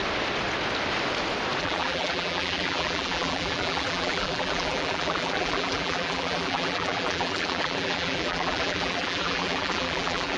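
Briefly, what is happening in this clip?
Ocean surf on a beach: a steady, unbroken wash of breaking and running water.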